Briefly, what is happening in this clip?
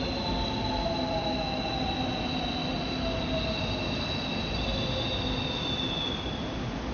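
Seoul Subway Line 4 ten-car electric train passing slowly through the station without stopping.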